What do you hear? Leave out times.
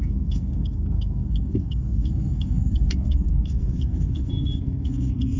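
Vehicle driving in traffic: a steady low engine and road rumble.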